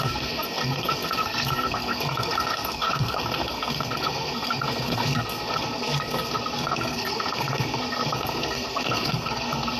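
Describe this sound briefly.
Liquid from a Cuisinart drip coffee maker running steadily down into the 10-cup carafe through its freshly cleaned lid, like a container being filled.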